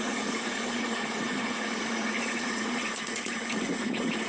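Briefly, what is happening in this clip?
A steady machine-like hum.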